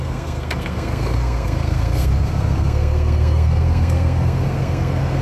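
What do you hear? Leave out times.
Scania P310 tow truck's five-cylinder diesel engine running as the truck drives, heard from inside the cab.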